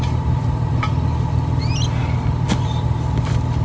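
A ute's engine idling steadily, a low even hum. A short gliding bird chirp about two seconds in and a few light clicks sound over it.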